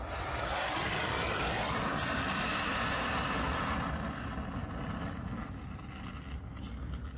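Brazing torch flame hissing as it heats a copper capillary-tube joint on a refrigerator's sealed system. The hiss comes in sharply about a second in, is strongest for the next few seconds and then eases, over a steady low rumble.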